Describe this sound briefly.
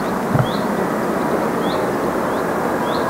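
Distant Boeing 747 on final approach.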